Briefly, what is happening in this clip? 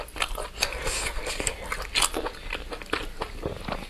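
Close-miked chewing and biting of braised pork: wet mouth sounds with many short clicks and crackles, continuing throughout.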